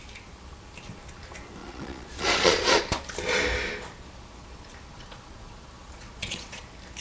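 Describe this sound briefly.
Bengal cat mouthing and chewing at a small bug on a bathtub floor.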